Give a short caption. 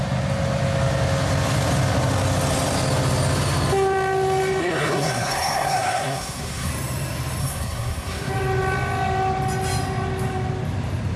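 CN freight train on a curve. The locomotive horn sounds three chord blasts from a distance.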